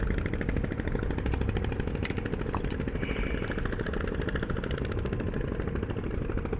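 A motor running steadily with a rapid, even pulse, with a few faint clicks over it.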